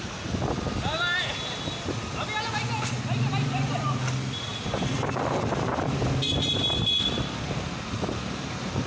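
City street traffic with vehicles running past, people's voices, and a vehicle horn honking briefly about six and a half seconds in.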